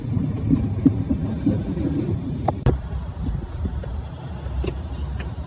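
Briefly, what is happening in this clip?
Sharp clicks of a minivan's power-seat control buttons, a few times, over a low, uneven vehicle rumble.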